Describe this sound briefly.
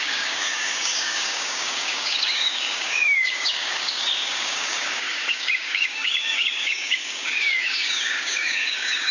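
Birds chirping and calling.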